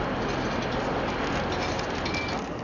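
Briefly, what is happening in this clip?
Railway station concourse ambience: a steady wash of crowd hubbub and echoing background noise.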